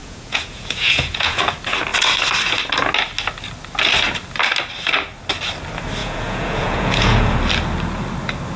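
A thick page of a hand-drawn notebook being turned by hand, crackling and rustling in a quick run of sharp clicks. About five and a half seconds in, a softer brushing follows as the hand presses the open pages flat.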